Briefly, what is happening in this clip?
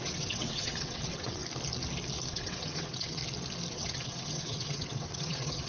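Fisher & Paykel WL8060P1 washing machine filling with water: a steady rush of water coming in through the inlet, with a faint low hum underneath.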